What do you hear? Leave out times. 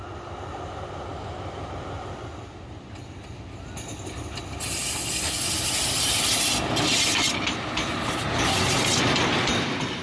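ALSTHOM diesel-electric locomotive with an MTU engine running close by as it hauls loaded stone hopper wagons past, its engine and wheels loud and dense.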